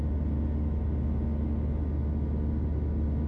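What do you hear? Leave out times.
Jet airliner cabin noise in flight: the steady drone of the wing-mounted jet engines and rushing air, with several steady low hums running through it.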